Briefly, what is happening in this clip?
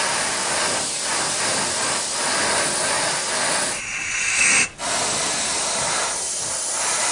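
Iwata Eclipse HP airbrush spraying paint: a steady hiss of air through the nozzle, broken by a few short pauses.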